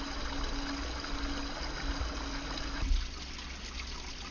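Running water of a stream trickling and flowing steadily, the sound changing abruptly about three seconds in.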